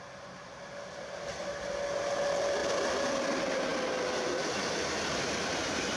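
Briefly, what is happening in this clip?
EU07 electric locomotive approaching and passing at the head of a freight train of car-carrier wagons loaded with vans.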